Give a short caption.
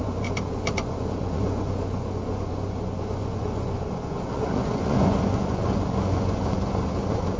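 1978 Cessna 172's four-cylinder Lycoming piston engine and propeller running at low taxi power, a steady low drone heard inside the cabin.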